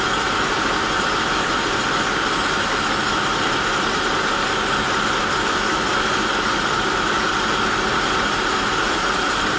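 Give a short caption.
Steady idling drone of a parked truck, heard from inside the cab.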